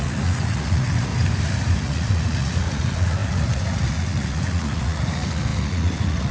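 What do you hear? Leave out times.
Steady, low, fluctuating rumble of outdoor background noise with a faint hiss above it, no single event standing out.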